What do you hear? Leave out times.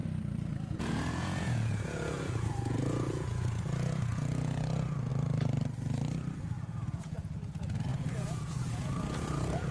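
Twin-shock trials motorcycle engines revving up and down in short bursts as they climb a steep dirt section.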